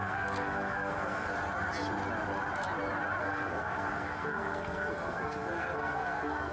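A huge flock of snow geese calling all at once: a dense, steady din of countless overlapping honks, with no single call standing out.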